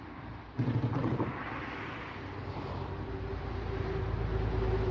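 Road traffic: motor vehicles, including a truck, approaching with engine hum and tyre noise that grow steadily louder. About a second in there is a sudden louder burst with a few knocks.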